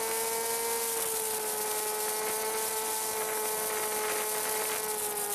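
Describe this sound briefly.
Honda Grom MSX125's 125 cc air-cooled single-cylinder four-stroke engine held at high, nearly steady revs while riding.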